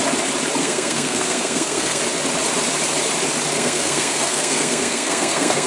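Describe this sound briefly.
Running water pouring steadily and splashing onto a concrete floor and over a puppy held under the flow to be rinsed.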